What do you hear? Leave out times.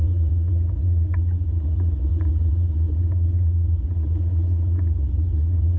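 Fishing boat's motor running steadily at slow trolling speed: a continuous low rumble with a few faint ticks scattered through it.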